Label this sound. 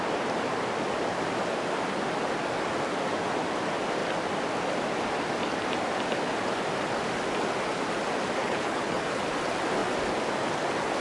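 stream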